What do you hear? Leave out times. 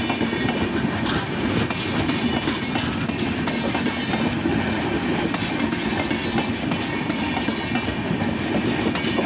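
Passenger coaches of an Indian Railways express train rolling past close by, their wheels clattering steadily over the rail joints.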